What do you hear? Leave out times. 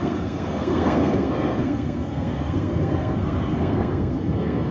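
Bombardier Learjet 60 business jet's twin Pratt & Whitney Canada PW305A turbofans at climb power as it passes overhead and climbs away.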